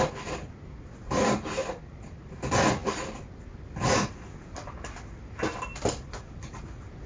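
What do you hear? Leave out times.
Chainsaw chain being sharpened by hand with a file: about eight rasping strokes across the cutting teeth, unevenly spaced with short pauses between.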